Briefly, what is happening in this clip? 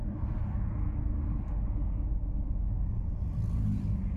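Steady low engine and road rumble inside a truck cab while driving, with a voice talking over it at intervals.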